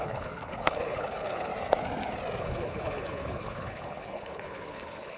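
Fire hose spraying extinguishing agent onto burning tyres: a steady rushing hiss that slowly fades, with two sharp clicks about a half and one and a half seconds in.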